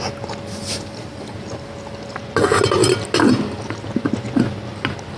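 Tableware clinking and clattering for about a second, around three seconds in, followed by a few lighter clicks, over a faint steady hum.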